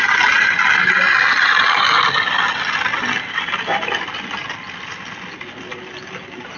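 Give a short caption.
A 1:24-scale toy RC car driving over rough concrete, its small electric motor whirring and plastic wheels rattling.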